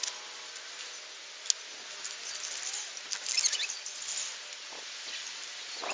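Aerosol spray-paint cans being handled, with scattered light clicks and clinks of the cans, and a short spray hiss around the middle.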